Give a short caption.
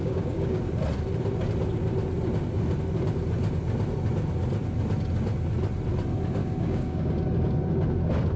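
Electric-assisted rail bike rolling along steel rails.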